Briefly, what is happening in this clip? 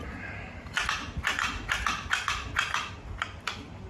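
About ten sharp clicks and taps in quick, uneven succession, from hands and a tool handling metal parts at the front of a Jack five-thread overlock sewing machine.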